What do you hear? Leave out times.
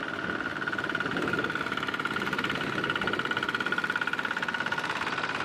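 Single-cylinder diesel engines of Kubota ZT140 walking tractors running steadily with a knocking chug, working hard as they pull loaded trailers through deep mud.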